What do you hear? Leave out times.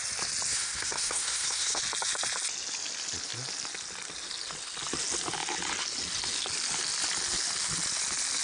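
Ground beef burger patty sizzling in oil in a small frying pan over a campfire.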